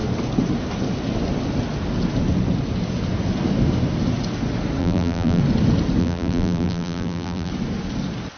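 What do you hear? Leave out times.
Thunder over steady rain.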